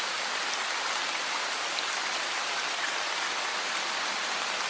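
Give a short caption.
Heavy rain falling steadily, an even hiss with scattered sharper drop ticks.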